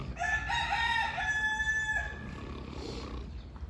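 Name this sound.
rooster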